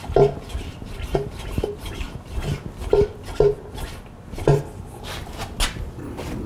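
Adjustable motorcycle fork leg being pumped by its top cap to empty the damping cartridge: about nine irregular metallic clunks as the cap and damper rod are stroked, a few of them sharply louder.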